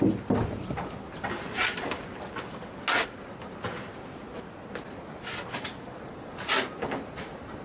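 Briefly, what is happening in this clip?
Hand tools at building work.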